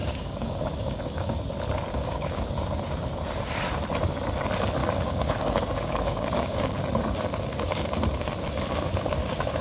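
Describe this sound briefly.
Soup bubbling at the boil in a metal pot, a steady quiet simmer, with small clinks and scrapes of a metal spoon as leafy greens are stirred into the broth.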